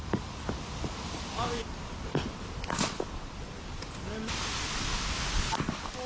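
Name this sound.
knocks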